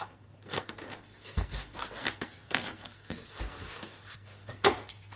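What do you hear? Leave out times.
Camping gear being handled and packed by hand: nylon stuff sacks, a tarp and a zippered pouch rustling and crinkling in irregular bursts, with a few soft knocks of items set down on a wooden floor.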